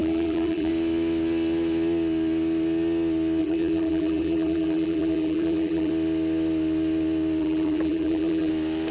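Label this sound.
model engine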